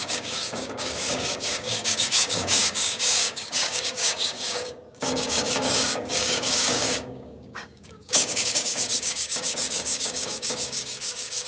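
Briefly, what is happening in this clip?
Sandpaper rubbed by hand over a rusty metal signboard, stripping rust and old paint before priming.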